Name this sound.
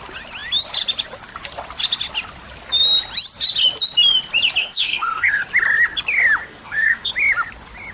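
bird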